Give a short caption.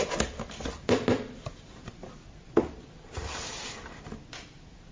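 A cardboard toy box being opened and a hard plastic doll unpacked and handled: scattered rustling, scraping and clicking, with a few sharp knocks.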